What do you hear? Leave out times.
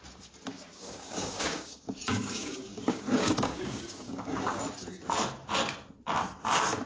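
Indistinct, unintelligible speech runs throughout, with scattered light knocks and handling noise.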